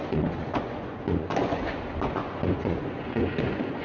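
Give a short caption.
New Year's Eve fireworks going off all across a town: a dense, irregular stream of overlapping bangs and pops, some near and some distant.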